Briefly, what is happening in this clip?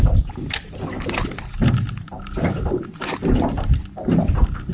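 Gusts of wind on the microphone and small waves slapping against a boat's hull.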